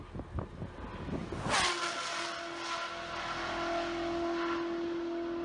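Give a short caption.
A high-performance car speeds under the overpass. Its engine rumbles and crackles.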